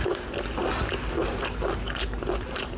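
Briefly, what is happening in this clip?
Close-miked eating of a marinated whole prawn: biting and crunching through the shell and chewing, with a steady run of small wet crackles and clicks.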